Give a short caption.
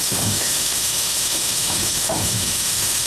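Flour-dredged pieces of boiled beef udder sizzling steadily in melted butter in a frying pan.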